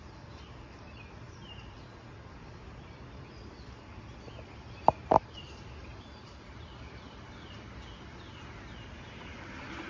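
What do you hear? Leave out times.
Birds calling outdoors with short downward-sliding chirps over a steady low rumble.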